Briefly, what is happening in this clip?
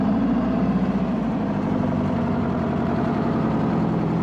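Big Walter RDUL truck engine running loud and steady.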